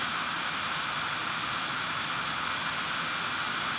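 Steady faint hiss of room tone and microphone noise, even throughout with no distinct events.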